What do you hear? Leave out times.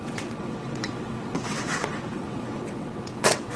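Cardboard box of coffee pods being opened and its contents handled: scattered clicks and taps with short rustles.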